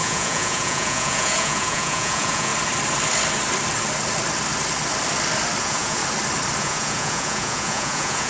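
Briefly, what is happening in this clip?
An engine running steadily, a constant drone with a steady whine, unchanged throughout.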